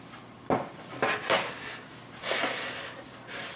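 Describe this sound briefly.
Handling knocks and rubbing as a tablet is moved about on a hard surface.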